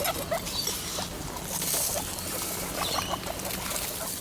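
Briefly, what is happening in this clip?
Guinea pigs faintly chattering and scurrying: scattered small clicks and short squeaks.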